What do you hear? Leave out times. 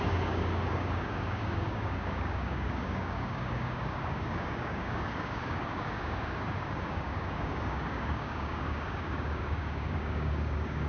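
Steady road traffic.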